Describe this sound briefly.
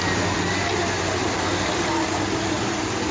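Diesel engines of a Caterpillar D5K crawler dozer and a Komatsu hydraulic excavator running steadily at work.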